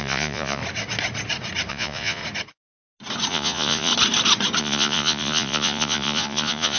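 Hacksaw cutting back and forth through the steel clamping end of a Honda CD 70 kick-start lever, in quick rasping strokes, breaking off briefly a little past two seconds in. The unthreaded side of the lever's clamp is being slit so it can close tighter on the kick shaft's splines and take out the lever's play.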